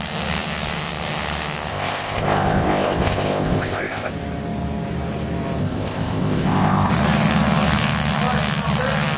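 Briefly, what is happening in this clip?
Propeller aircraft engines of North American T-6 Texan trainers running at high power as they take off and fly past. A steady propeller drone swells and fades several times.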